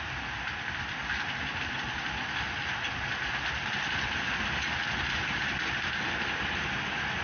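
Rain falling steadily: an even hiss with many small ticks of close drops, the ticks thickest around the middle.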